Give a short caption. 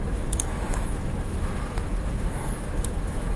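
Scattered laptop keyboard clicks.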